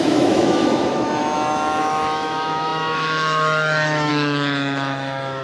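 Small gas-turbine engines of radio-controlled model jets running. A loud exhaust rush at first gives way to a high turbine whine, several tones sliding up and down in pitch against a steady low hum.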